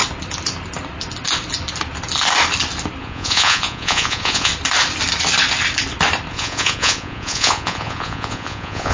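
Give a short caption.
Cardboard bat tube being opened by hand: seal tape peeled and torn off and the plastic end cap worked free, giving irregular crinkling, scraping and sharp clicks.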